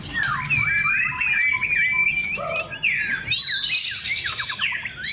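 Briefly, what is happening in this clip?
Several white-rumped shamas singing at once: a dense, unbroken chorus of rapid sweeping whistles and harsh chattering calls, overlapping one another.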